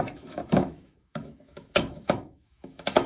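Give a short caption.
Pointed end of a skateboard multi-tool being pushed through grip tape into the deck's hardware holes.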